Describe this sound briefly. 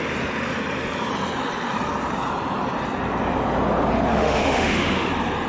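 Road traffic passing.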